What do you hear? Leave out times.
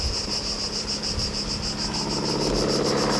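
A loud insect chorus: a fast-pulsing, high, buzzing chirr that goes on without a break.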